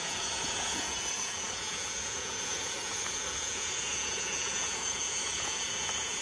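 Steady hiss of a portable gas burner running under a pot of boiling ramyeon.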